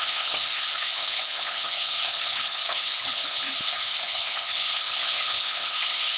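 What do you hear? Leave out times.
Chicken pieces frying in hot oil in a wok.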